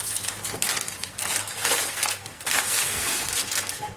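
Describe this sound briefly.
Baking paper rustling and crinkling in irregular bursts as a sheet of dough is rolled up in it, with a few light knocks.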